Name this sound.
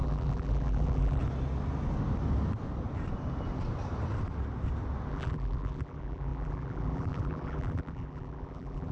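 street traffic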